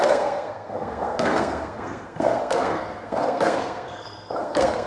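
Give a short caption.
A racketball rally on a squash court: the ball is struck by rackets and smacks off the walls in an irregular run of hits, each one echoing in the enclosed court.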